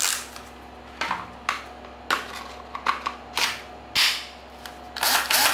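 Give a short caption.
Makita 10.8 V cordless driver-drill running off the trigger.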